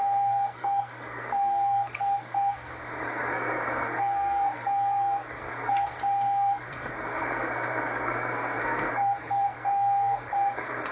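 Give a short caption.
Very slow Morse code (CW) from a shortwave receiver: a single steady beep keyed on and off at about 7 or 8 words per minute over band hiss, the automatic beacon of experimental station WI2XJP repeating its callsign, location and grid locator.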